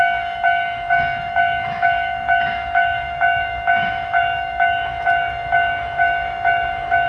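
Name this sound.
crossing bell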